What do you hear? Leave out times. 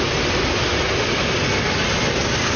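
Steady low rumbling background noise.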